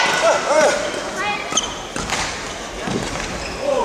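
Badminton rally: short squeaks of court shoes on the hall floor in the first second, then a few sharp racket strikes on the shuttlecock about halfway through.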